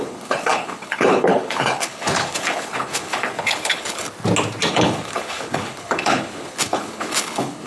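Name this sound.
dishes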